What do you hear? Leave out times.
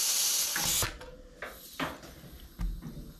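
Light clicks and taps of handling at a bicycle tyre's valve.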